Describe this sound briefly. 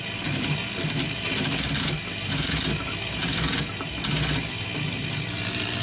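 Collins R-390 shortwave receiver being tuned by hand: rapid mechanical clicking and rattling from its tuning gear train and slug racks as the frequency counter winds down, over steady receiver noise and hum.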